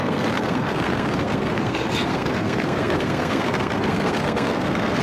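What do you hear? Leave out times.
Steady wind rush on the microphone of a moving motorcycle, mixed with road noise.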